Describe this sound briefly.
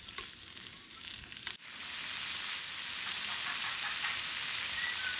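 Diced Kassler (smoked pork) and carrots sizzling as they fry in an iron pan over a wood-fired hobo stove.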